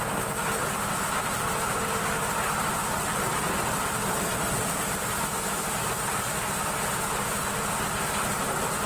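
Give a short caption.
Engine-driven corn sheller running steadily while maize cobs are fed into its hopper and threshed: a continuous loud machine drone with a steady high whine over it.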